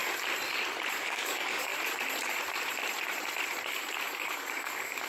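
Church congregation applauding: many hands clapping in a steady round of applause.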